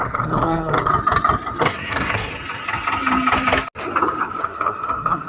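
Tractor engine idling with a steady whine over its low, even beat, with faint voices in the background. The sound cuts out for an instant about three and a half seconds in.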